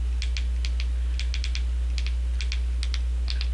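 A run of about fifteen light, irregular clicks of keys or buttons being pressed, over a steady low electrical hum.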